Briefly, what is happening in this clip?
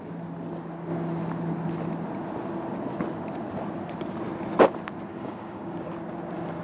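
Steady drone of distant highway traffic.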